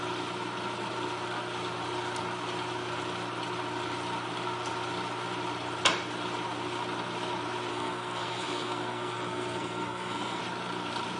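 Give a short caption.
Drill press motor running with a steady hum while the bit is fed down into a wooden workpiece.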